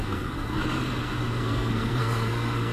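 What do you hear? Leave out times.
Sport motorcycle's engine running steadily while riding, with wind noise.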